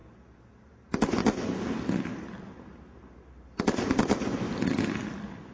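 Magical Palms aerial fireworks bursting three times, about two and a half to three seconds apart. Each burst is a quick cluster of sharp bangs followed by a noisy tail that fades over about two seconds, as the gold palm stars fall.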